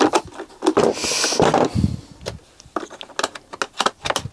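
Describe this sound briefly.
Hard plastic vacuum cleaner housing being handled and pushed together on a wooden workbench: irregular clicks, knocks and short scrapes in bunches.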